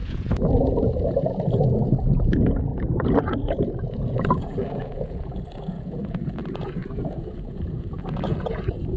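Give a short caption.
Muffled rushing and gurgling of water heard through a camera held underwater.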